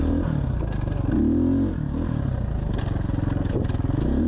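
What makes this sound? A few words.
dirt bike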